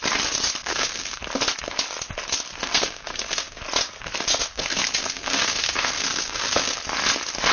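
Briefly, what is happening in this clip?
Crunchy slime being squeezed and poked by hand: dense crackling and popping clicks.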